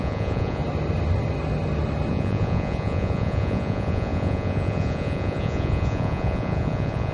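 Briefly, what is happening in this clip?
Steady hum inside an SMRT CT251 metro train car standing at a station with its doors open.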